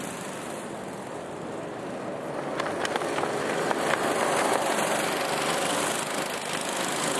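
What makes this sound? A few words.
go-kart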